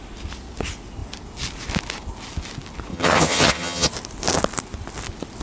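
Handling noise from a phone being held and tapped through: scattered light taps and rustles, with a louder scraping rustle about three seconds in and a sharp tap a little later.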